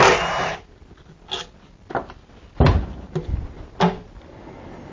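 A red cordless driver runs for under a second, backing a Torx screw out of a plastic intake manifold. Then come about five short, sharp clicks and knocks of the screw, tool and plastic parts being handled.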